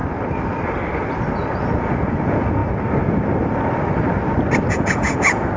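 Steady rushing noise of wind on the microphone and tyres on the road from a moving bicycle. About four and a half seconds in comes a quick run of about six sharp clicks.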